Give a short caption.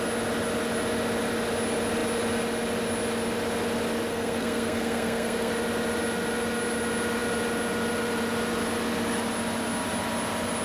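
300 kW Generac standby diesel generator set running steadily at its rated 1800 rpm, a constant engine drone with a hum and a faint high whine.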